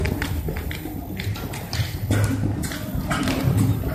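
Hoofbeats of a horse cantering on the soft dirt footing of an indoor riding arena: a fairly faint, irregular run of dull thuds.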